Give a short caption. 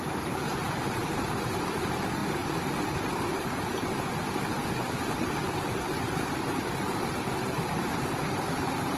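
Small woodland stream cascading over mossy rocks in a string of little falls: a steady rush of water.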